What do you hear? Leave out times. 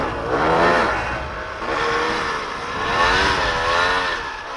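Snowmobile engine revving as the sled pulls away and is ridden across the snow, its pitch rising and falling over and over.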